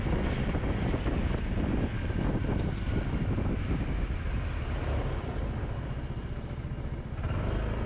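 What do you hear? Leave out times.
Motorcycle being ridden: engine running under wind and road noise.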